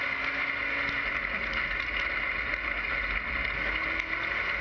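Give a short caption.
Dirt-track race car engine running hard inside the caged cockpit.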